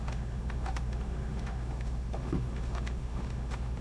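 Scattered light clicks and taps of hands handling a small vintage doll, over a steady low hum, with one louder knock a little past halfway.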